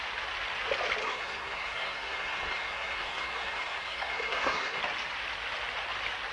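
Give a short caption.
Steady rushing noise, like running water.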